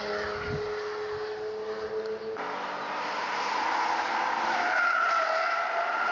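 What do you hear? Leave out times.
Mercedes-Benz SLK prototype's engine accelerating hard through the gears, its pitch climbing and dropping back at each upshift.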